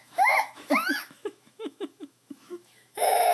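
Giggling and squealing voices, with a run of short laughs in the middle and a louder shriek near the end.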